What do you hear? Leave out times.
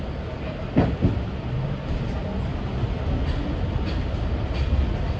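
Two-note falling door chime of an R62A subway car.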